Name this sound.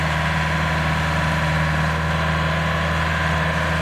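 combine harvester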